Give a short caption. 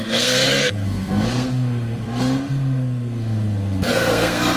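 Mercedes-Benz W205 C300's turbocharged four-cylinder engine through an aftermarket valved racing exhaust.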